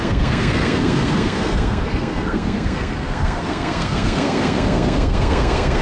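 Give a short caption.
Ocean surf breaking and washing onto a sandy beach, with wind buffeting the microphone.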